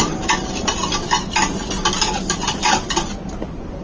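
Wire balloon whisk beating in a stainless steel bowl, its wires clicking against the metal about four times a second, stopping a little past three seconds in.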